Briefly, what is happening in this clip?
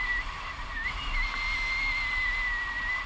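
Airflow rushing over the action camera's microphone in a paraglider flight, a steady noise.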